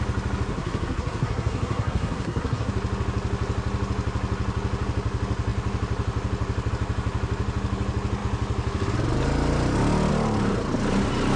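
Tractor engine idling with an even, rapid chugging, then revving up and down and getting louder from about nine seconds in.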